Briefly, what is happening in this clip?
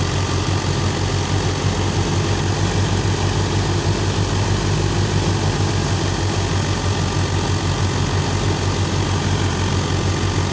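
New Holland Al-Ghazi 65 HP tractor engine running steadily under load, driving a wheat thresher. The thresher's drum runs with it as one continuous machine noise.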